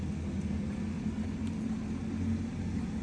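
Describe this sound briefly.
Race car engines idling, a steady low rumble.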